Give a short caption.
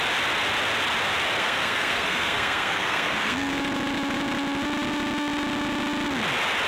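Onboard sound of a Stryker F27C electric RC flying wing.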